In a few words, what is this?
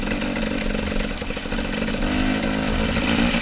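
dirt bike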